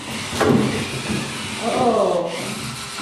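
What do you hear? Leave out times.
FIRST Tech Challenge robots' small electric drive motors whirring as they maneuver around the field.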